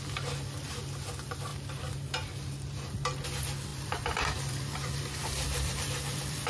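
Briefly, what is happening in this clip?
Prawns sizzling in a soy-sauce glaze in a nonstick frying pan while chopsticks stir them, with a few sharp knocks of the chopsticks against the pan.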